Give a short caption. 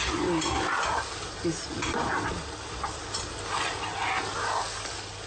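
A spoon stirring and scraping a thick turnip-and-meat curry in a pot as it fries down in oil, with sizzling and sharp knocks of the spoon against the pot at irregular intervals.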